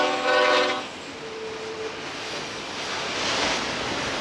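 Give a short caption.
Union Pacific diesel freight train passing.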